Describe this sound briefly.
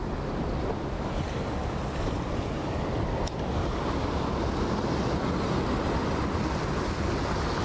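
Ocean surf breaking and washing up the beach, steady and loud, with wind buffeting the microphone.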